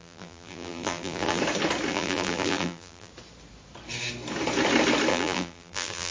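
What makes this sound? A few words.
sewing machine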